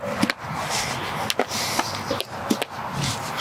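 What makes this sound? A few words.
baseball bat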